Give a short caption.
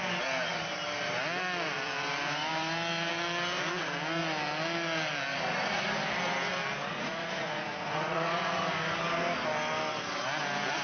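Several two-stroke Yamaha RX-King race motorcycles running at once, their buzzing engines revving up and falling back over and over, each at its own pitch.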